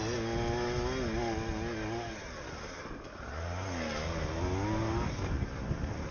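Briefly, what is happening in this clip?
Dirt bike engine revving hard and easing off over and over, its pitch climbing and dropping as the bike rides a motocross track.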